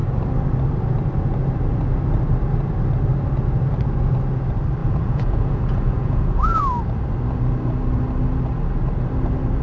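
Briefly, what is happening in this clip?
Car interior noise at highway speed.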